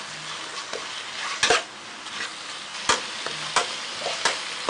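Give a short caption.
Beef slices sizzling in a metal wok as they are stir-fried, a steady frying hiss broken by about ten sharp clacks and scrapes of a metal spatula against the wok.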